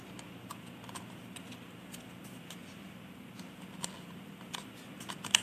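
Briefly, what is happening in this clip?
Light, scattered clicks and taps of a small clear plastic container and its lid being handled and turned in the hands.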